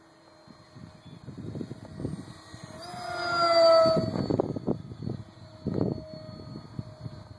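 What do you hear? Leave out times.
Brushless electric motor and 6x4 propeller of a small RC delta wing whining in flight.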